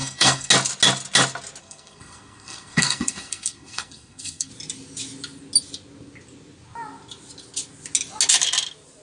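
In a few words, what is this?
hammer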